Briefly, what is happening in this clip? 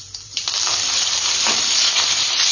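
Fresh curry leaves dropped into hot oil with spluttered mustard and cumin seeds in a kadai.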